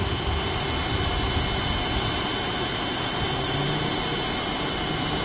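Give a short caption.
Steady rush of air over the cockpit canopy of an Alisport Silent-in motorglider gliding with its engine stowed, with faint steady high-pitched tones over the wind noise.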